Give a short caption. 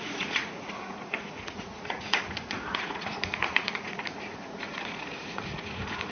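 A sheet of paper rustling and crinkling as it is rolled tightly around a plastic straw to form a tube, with irregular small crackles as the paper is pressed and turned.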